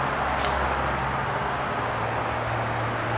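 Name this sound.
traffic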